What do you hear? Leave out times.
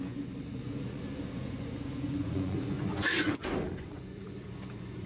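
2001 Ford F-550 Super Duty truck engine idling steadily. Several short bumps and rustles are heard over it.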